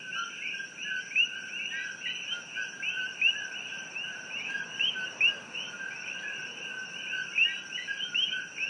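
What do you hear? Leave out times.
Dense chorus of many coqui frogs calling together, their short rising chirps overlapping continuously, over a steady high tone.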